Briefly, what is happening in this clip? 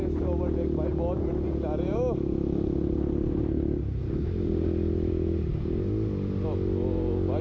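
Bajaj Pulsar 200NS single-cylinder engine running under way through an aftermarket Akrapovic-style exhaust, its pitch dropping and climbing again several times as the rider works the throttle and gears.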